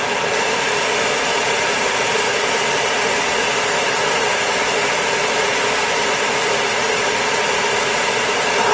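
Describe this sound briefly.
Blow dryer running steadily, drying a miniature dachshund's coat.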